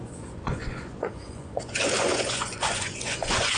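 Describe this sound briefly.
Handling of cardboard and foam packaging with light scrapes and knocks.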